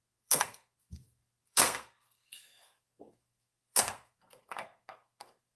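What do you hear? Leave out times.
Casino chips clacking as they are picked up and set down on the craps table and at the chip rack.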